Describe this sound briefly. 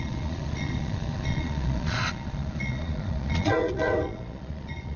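Lead diesel locomotive of a CSX freight (GE CW44AH) sounding its multi-note air horn.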